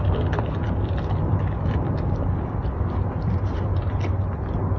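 A Doberman chewing a raw skinned squirrel: scattered small wet clicks of teeth on the meat. The clicks thin out after a couple of seconds, over a steady low hum.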